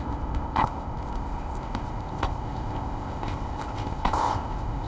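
Tennis balls being hit with racquets and bouncing during a forehand drill: three sharp pops about a second and a half apart, the loudest about four seconds in, with a few fainter ticks between.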